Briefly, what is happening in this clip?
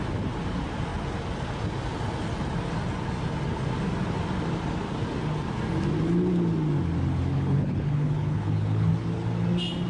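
Dump truck engine pulling away slowly over steady road traffic noise.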